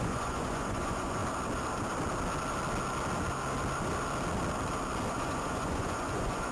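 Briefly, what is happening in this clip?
Motorcycle cruising at a steady speed: engine running under a constant, loud rush of wind over the microphone.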